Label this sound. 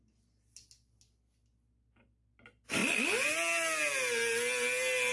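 bench grinder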